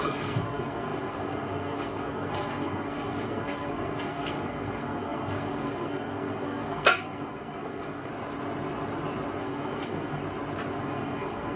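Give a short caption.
Induction cooktop humming steadily under a pot of simmering chicken soup.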